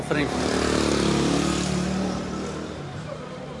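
A motor vehicle engine passing by, swelling about half a second in and fading away over the next few seconds.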